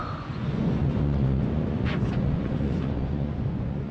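Wind on the microphone: a steady low rumbling buffet with a faint hiss.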